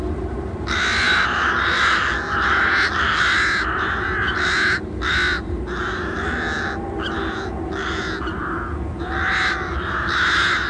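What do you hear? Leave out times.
Birds calling: many short, harsh calls one after another.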